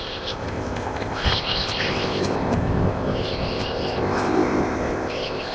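A Daiwa spinning reel whirring in four short spurts as its handle is cranked to wind in line, over steady wind and surf noise.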